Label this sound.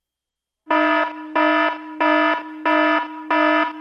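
alarm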